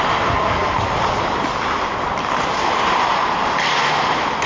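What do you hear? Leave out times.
Ice hockey skates carving and scraping across rink ice in play, a steady rushing scrape.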